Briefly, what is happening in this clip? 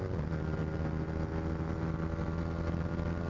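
Yamaha R15's single-cylinder engine running hard at high, steady revs on the highway, with wind and road rush.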